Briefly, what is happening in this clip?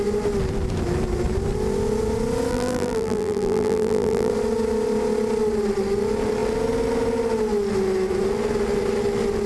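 Racing quadcopter's electric motors and propellers whining steadily, the pitch wavering up and down with throttle changes through the flight. Heard from the onboard camera, with a low rush of wind noise underneath.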